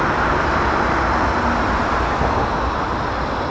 berlin: bundesallee - the city, the country & me: above the tunnel entrance
the city, the country & me: november 4, 2011
Berlin, Germany, November 2011